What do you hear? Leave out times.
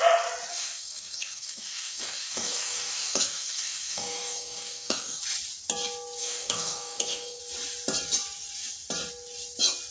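Chilli and coriander powder frying in onion-tomato masala in a metal kadai, a steady sizzle while a steel spoon stirs it, with many short clinks and scrapes of the spoon on the pan.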